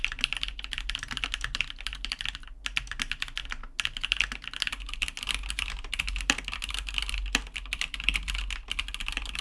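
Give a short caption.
Continuous typing on mechanical keyboards.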